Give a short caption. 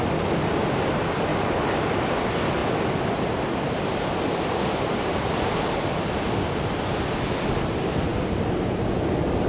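Ocean surf breaking and washing up a sandy beach: a steady rush of water.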